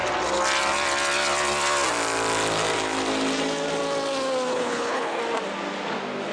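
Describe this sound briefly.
NASCAR Next Gen Chevrolet Camaro ZL1 race car's pushrod V8 at race speed. It revs up through the gears, its pitch climbing and dropping back at each shift, several times over.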